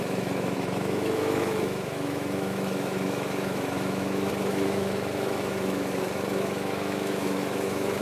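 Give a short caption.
Lawn mower engine running steadily.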